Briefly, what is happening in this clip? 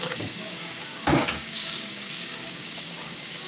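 Steady hiss of water running from a bathroom tap.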